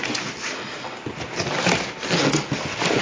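Cardboard wheel box being opened by hand: flaps pulled apart, with irregular scraping, rustling and light tapping of cardboard.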